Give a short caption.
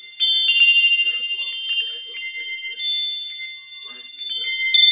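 Wind chime with silver metal tubes under a spiral wire top and a metal ball striker, ringing continuously with bright high tones.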